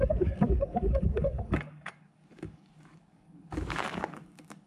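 Clicks from the handle and latch of a steel storm-shelter door about two seconds in, then a short scraping rush as the door is pushed, near four seconds in.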